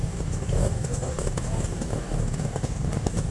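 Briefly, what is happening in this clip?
Trials motorcycle engine running steadily at low revs, a close, low, rapid thrum as the bike sits on the trail.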